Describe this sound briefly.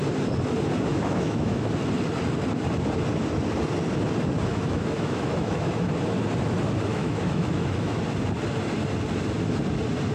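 Passenger train running along the track, heard from on board: a steady rumble of wheels on rails with wind buffeting the microphone.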